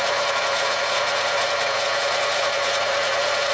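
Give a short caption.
Recycled refrigerator compressor running as a vacuum pump, a steady mechanical hum with a few fixed tones.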